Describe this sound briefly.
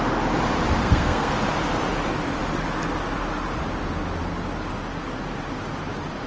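City street traffic noise.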